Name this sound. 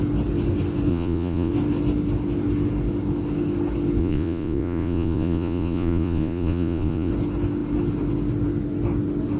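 pencil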